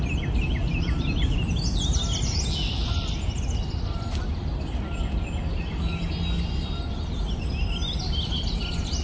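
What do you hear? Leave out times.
Birds singing and calling, with repeated rapid trills and chirps, over a steady low rumble of outdoor ambience.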